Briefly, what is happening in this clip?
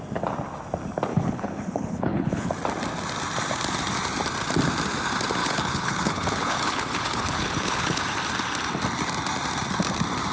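A ground fountain firework: a few scattered pops and knocks.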